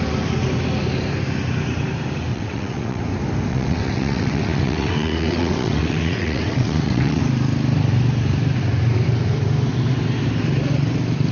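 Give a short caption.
Steady traffic of motorcycles and cars driving past, a mix of small engines and tyre noise.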